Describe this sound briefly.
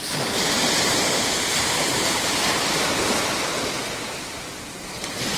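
Small Gulf of Mexico waves breaking and washing up the sand.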